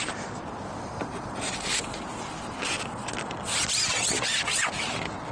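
Carbon fishing pole being pushed out hand over hand, sliding and rubbing in a run of short scrapes. The scrapes bunch together about two-thirds of the way through, over a steady low hiss.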